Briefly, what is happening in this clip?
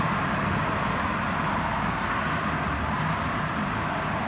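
Tap water running into a bathroom sink, starting and stopping in several long stretches, while a diecast car part is scrubbed with a toothbrush under the stream to rinse off paint-stripping gel. A few faint clicks of small parts being handled come before the water starts.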